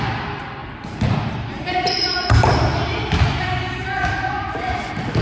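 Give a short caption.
A volleyball thudding again and again, bounced and hit on a gym floor: a series of sharp thuds at uneven intervals, ringing in a large hall, with faint voices in the background.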